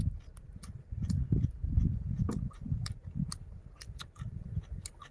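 Chewing of crunchy raw cucumber close to the microphone: many sharp, irregular crisp clicks over low, muffled thuds.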